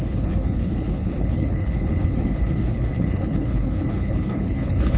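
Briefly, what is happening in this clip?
Cabin noise inside an Airbus A321 during take-off.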